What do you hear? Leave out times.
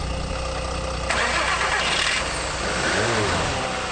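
A donor car's engine idles steadily while jump leads are connected.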